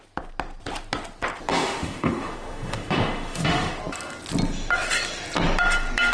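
A wooden spatula knocking and scraping against a nonstick frying pan as scrambled eggs are stirred, then pushed out of the tipped pan onto a plate: a run of irregular knocks and scrapes. A steady high tone joins in about halfway through.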